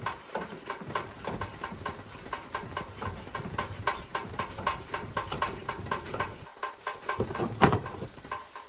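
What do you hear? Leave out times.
Green two-burner liquid-fuel camp stove: a few metal knocks as the fuel tank is handled and fitted.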